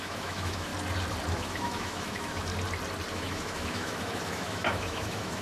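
Chicken in tomato gravy simmering in an aluminium karahi, a steady bubbling sizzle over a low hum, with one short tap about five seconds in.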